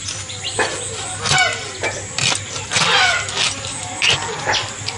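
A large river fish's head being cut on a boti (a fixed upright blade): a few sharp cracks and crunches as the blade goes through bone, with hens clucking in the background.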